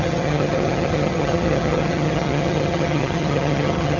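A fan running, a steady hum with an even hiss over it.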